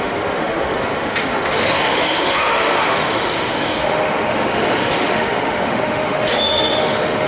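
Car assembly hall ambience: a steady factory hum and hiss, with a short loud burst of air hissing about one and a half seconds in and a few sharp metallic clicks of tools and parts.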